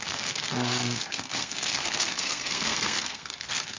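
Thin plastic bag crinkling and rustling as it is handled, a continuous, uneven crackle.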